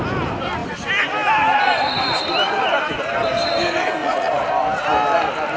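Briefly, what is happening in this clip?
Players and spectators shouting and calling out at a football match.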